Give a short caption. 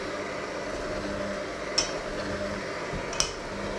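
Electric hand mixer running steadily with its beaters in a thick mixture in a stainless steel bowl.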